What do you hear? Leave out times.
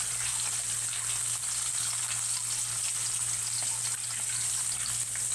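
Two split fish frying in hot oil in a metal pan.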